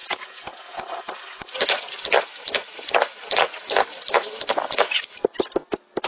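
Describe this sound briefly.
Hand hammer striking hot iron on an anvil.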